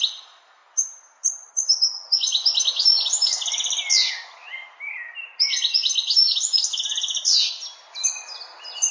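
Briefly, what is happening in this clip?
European goldfinch singing.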